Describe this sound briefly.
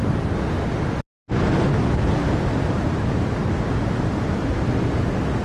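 Mountain river flowing, a steady rush of water.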